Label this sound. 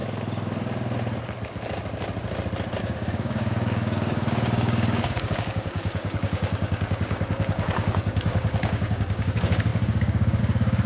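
motorcycle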